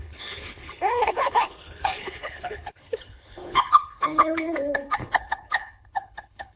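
Bursts of laughter, a baby's laughing among them, breaking off into a run of short quick laughs near the end.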